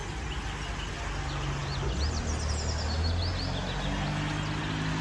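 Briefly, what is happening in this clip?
Single-decker city bus driving past on a wet road.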